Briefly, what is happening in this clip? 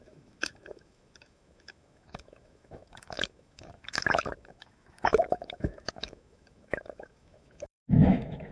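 Underwater camera sound while freediving: scattered sharp clicks and knocks of water and handling against the submerged camera, with near-empty stretches between them.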